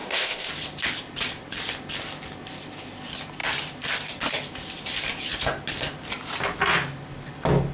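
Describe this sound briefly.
A tarot deck being shuffled and handled by hand.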